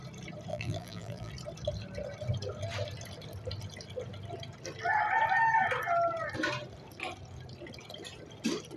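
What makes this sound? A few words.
rooster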